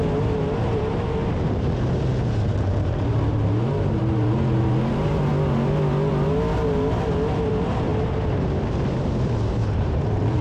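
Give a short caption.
Dirt late model race car's V8 engine at racing speed, heard from inside the cockpit.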